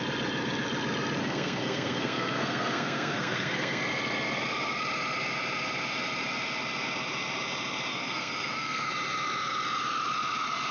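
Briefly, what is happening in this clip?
High-speed air turbine of a model LUF 120 fire-fighting tank running at full speed, a high whine over the hiss of the water mist it blows out.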